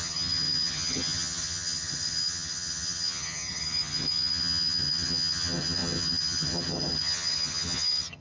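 Air-acetylene brazing torch burning with a steady loud hiss and a thin high whistle, heating a copper water pipe joint; the hiss cuts off suddenly near the end.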